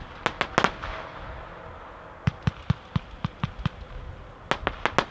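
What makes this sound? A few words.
firework cake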